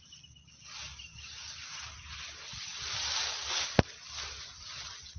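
Rice plants' leaves rustling and brushing against the phone as it is pushed through them, a hiss that swells about three seconds in, with one sharp tap about four seconds in.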